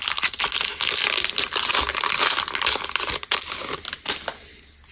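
Foil wrapper of a Pokémon trading card booster pack being torn open and crinkled: a dense crackle that dies away about four and a half seconds in.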